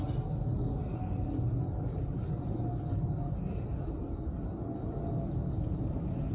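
Steady, high-pitched chorus of insects, with a low, uneven rumble underneath.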